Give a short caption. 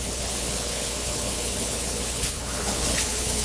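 Three-head CNC router cutting stacked 1/8-inch styrene sheets: a steady spindle whine over a constant hiss, with the cutting noise swelling and easing as the bits move through the plastic.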